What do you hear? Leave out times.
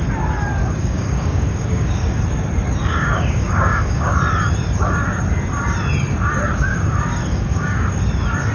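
Evening outdoor ambience.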